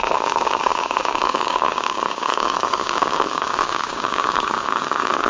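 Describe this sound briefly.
Carbonated energy drink poured into a glass.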